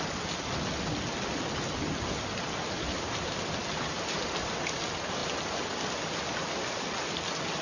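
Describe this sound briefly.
Steady rain falling, an even hiss with scattered tiny drop ticks.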